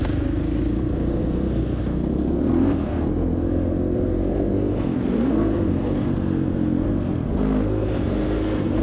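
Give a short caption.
Dirt bike engine heard from the rider's own position while riding a dirt trail, its pitch rising and falling with the throttle and gear changes. A few brief sharp clicks or knocks cut through now and then.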